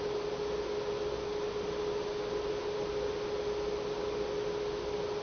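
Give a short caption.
A steady hum held on a single pitch over constant background hiss.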